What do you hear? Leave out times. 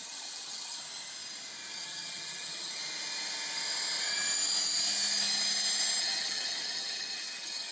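Syma S33 coaxial RC helicopter's electric motors and rotors whining in flight, the pitch wavering up and down with the throttle.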